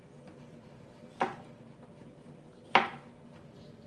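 Kitchen knife knocking on a plastic cutting board twice, about a second and a half apart, the second knock louder, as cherry tomatoes are cut in half.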